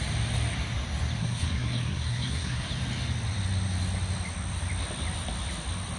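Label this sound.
rumble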